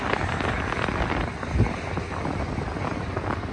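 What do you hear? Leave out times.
Long train of autorack freight cars rolling past, steel wheels rumbling and knocking over the rail.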